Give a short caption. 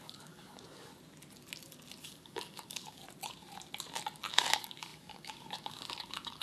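Corgi gnawing on a raw bone: wet chewing broken by sharp crunches and cracks of teeth on bone.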